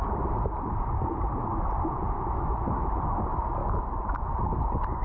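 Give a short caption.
Water rushing past a camera held underwater while swimming: a steady low rumble, with a few faint clicks.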